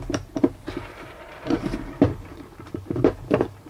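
Scattered light clicks, taps and clacks of a Metabo W 8-125 Quick angle grinder being taken apart, its gear housing worked loose by hand and pried open with a screwdriver.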